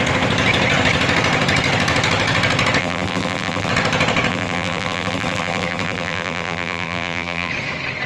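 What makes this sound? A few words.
boat engine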